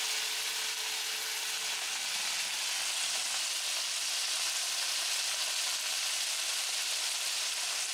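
Chicken breasts sizzling in a frying pan: a steady, loud hiss of frying.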